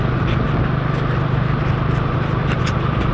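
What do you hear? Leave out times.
Motorbike engine running steadily at cruising speed on a wet road, with tyre hiss and wind rush, and scattered ticks of raindrops hitting the camera.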